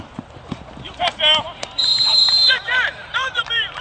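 A referee's whistle blown once, about two seconds in, a single steady high-pitched blast lasting under a second. Shouting voices come before and after it.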